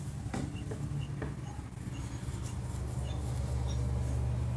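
Low steady hum heard through a video-call audio feed, with a few faint clicks and small, short high chirps scattered through it.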